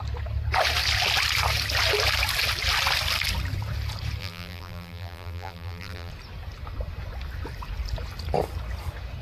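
Water splashing and sloshing as a fishing net is hauled by its rope through shallow water. It is loudest for about three seconds starting half a second in, then drops to quieter trickles and small splashes.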